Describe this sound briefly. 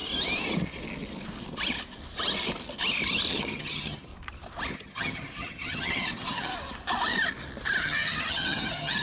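Arrma Kraton 6S RC truck being driven hard: a high whine that rises and falls in pitch as it speeds up and slows, with scraping and knocks as it runs over the ground.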